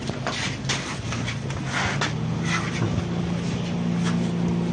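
Soft scuffs and clicks of Edilbay sheep shuffling their hooves and jostling on a concrete floor, over a low steady hum. No bleating.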